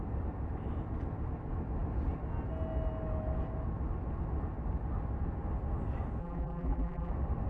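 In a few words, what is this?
diesel locomotive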